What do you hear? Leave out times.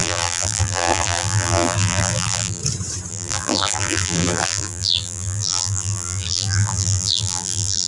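Soft lumps of red dirt crumbling and squishing in wet hands in a basin of water, with irregular gritty crackles, splashes and drips.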